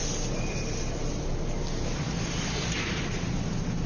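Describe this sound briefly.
Warehouse-store ambience: a steady low hum from the refrigerated cases and store.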